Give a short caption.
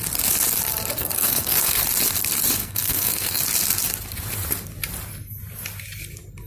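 Crinkling and rustling of plastic wrapping and bubble wrap, with the rub of a polystyrene foam box, as a toy car is unpacked by hand.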